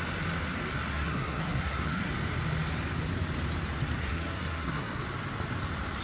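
Steady low rumble of road traffic, with vehicle engines running nearby. It cuts in after a brief dropout just after the start.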